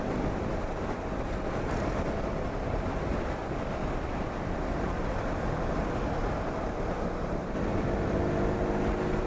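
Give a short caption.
Motorcycle engine pulling through the gears at road speed, with steady wind rush on the microphone.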